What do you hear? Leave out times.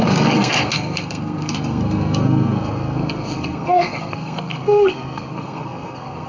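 Hard plastic wheels of a child's ride-on toy motorbike rolling over coarse tarmac: a steady grinding rolling noise broken by scattered clicks and knocks, growing louder and softer as it moves.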